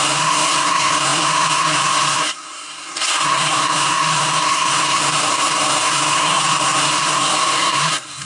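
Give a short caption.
JCB 21-18CD 18 V cordless combi drill running at a steady speed in long drilling runs.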